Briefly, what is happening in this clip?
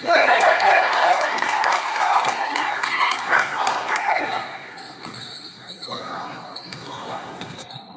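Live basketball game: a ball bouncing on the court among crowd voices and shouts, echoing in a large gym hall, with the noise swelling and easing several times.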